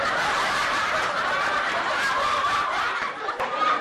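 Several people chuckling and laughing together in a continuous, noisy mass.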